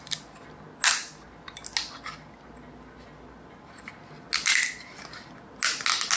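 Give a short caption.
Yellow 3D-printed PLA part being flexed as its printed support material snaps off, giving sharp plastic cracks and clicks. Single snaps come at intervals.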